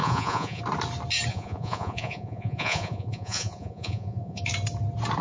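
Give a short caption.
Metal clinks and clatter of steel drum brake shoes and their return springs being handled and fitted by hand on a truck axle's brake assembly. The clicks come irregularly throughout, over a low steady hum.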